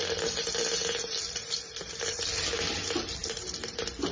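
Fresh curry leaves hitting hot oil in an aluminium pressure cooker, spluttering and crackling. A sudden burst at the start settles into a dense fizz of small pops that slowly dies down.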